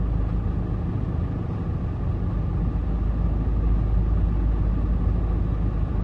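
Heavy engine running steadily with a low rumble. The sound drops out for an instant just after the start.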